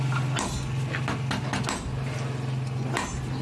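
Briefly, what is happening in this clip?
Hand forging.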